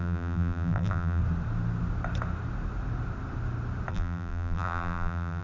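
Computer mouse clicking: five short, sharp clicks spaced one to two seconds apart, over a low steady hum.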